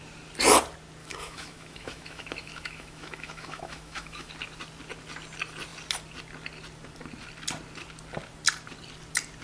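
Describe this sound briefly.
Close-miked eating of cold bean-soup noodles (kongguksu): steady chewing with many small mouth clicks, broken by several loud slurps of noodles.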